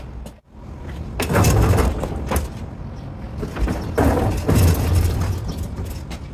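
A rolling tool chest's casters rumbling across a concrete garage floor as it is pushed, with knocks and rattles, in two pushes.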